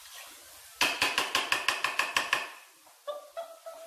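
A metal utensil beating quickly against a ceramic bowl while mixing a sauce: a fast run of ringing clinks, about seven a second, for under two seconds.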